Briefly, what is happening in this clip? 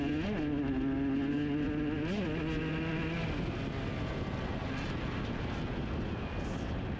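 Enduro motorcycle engine under race riding, revving up and down quickly.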